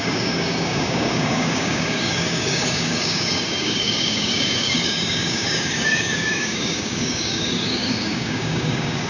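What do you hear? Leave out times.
Frecciarossa high-speed train running past on the rails, a steady rolling rumble of wheels and carriages.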